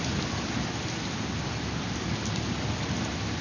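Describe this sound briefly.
Steady rain falling.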